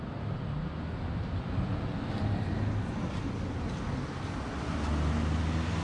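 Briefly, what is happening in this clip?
Street traffic: vehicle engines running and passing.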